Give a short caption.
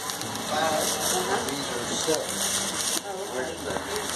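Indistinct chatter of people talking nearby, over a steady crackling noise.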